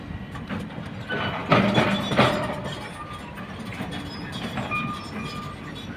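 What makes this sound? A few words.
excavator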